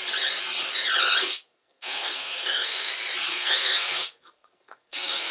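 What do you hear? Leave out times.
Parkside Performance 12V brushless cordless drill drilling holes in wood one after another.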